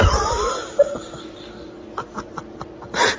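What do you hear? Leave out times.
A person laughing.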